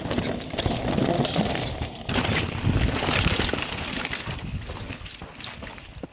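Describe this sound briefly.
Downhill mountain bike rolling fast over a loose rocky trail: tyres crunching on gravel and stones, with scattered clicks and knocks from the bike.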